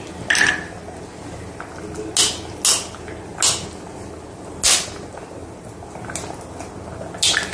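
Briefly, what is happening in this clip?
Raw eggs being cracked open with a knife and broken into curry in a clay pot: a string of about ten sharp taps and cracks, spaced irregularly.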